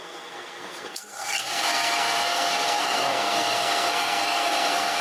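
Jet pump's pressure switch clicking closed about half a second in, then the pump's electric motor starting and running steadily. The pump is cutting in at about 27 PSI as the water pressure runs down.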